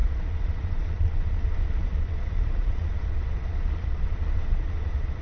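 Steady low rumble of shipboard machinery, with a faint steady high whine above it.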